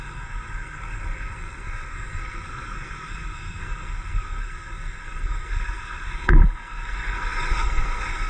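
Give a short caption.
Small boat on the water.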